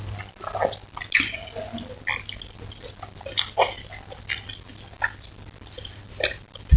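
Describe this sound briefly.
Close-miked chewing and wet mouth sounds of someone eating butter chicken and rice by hand, a run of short, irregular smacks and clicks with a few sharper ones.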